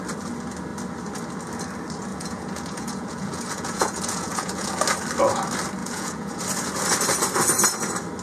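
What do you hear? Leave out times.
Small metal heater parts, the exhaust muffler's brackets and hardware, clinking and rattling as they are handled, in scattered short bursts over a steady background noise.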